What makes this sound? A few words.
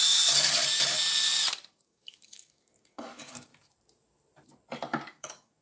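wire wheel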